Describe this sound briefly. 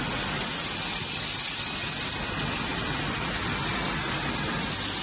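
Veneer sanding machine running: a steady, loud rushing hiss, with a brighter, sharper hiss that swells and fades again several times.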